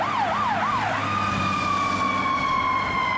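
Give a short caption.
Fire engine siren: a quick rapid yelp.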